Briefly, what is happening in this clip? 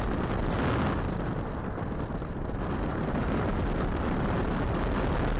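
Loud steady rushing noise from airflow on the onboard microphone of a model plane in flight.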